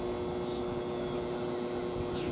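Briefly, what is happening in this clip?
Steady electrical hum under open-air background noise.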